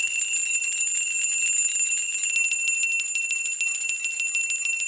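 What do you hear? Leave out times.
Several small metal handbells rung rapidly and continuously, giving a steady high ringing with fast clapper strikes.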